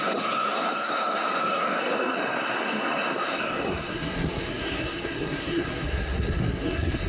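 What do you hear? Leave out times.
Two DB class 218 diesel-hydraulic locomotives passing at the head of a long car-carrier train.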